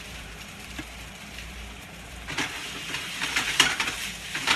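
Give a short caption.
Shredded chicken sizzling in a hot frying pan.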